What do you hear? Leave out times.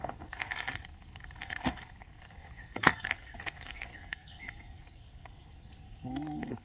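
Rustling and clicking of fishing tackle being handled in a kayak.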